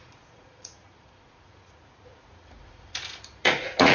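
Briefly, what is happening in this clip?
Hands handling small objects and packaging on a workbench.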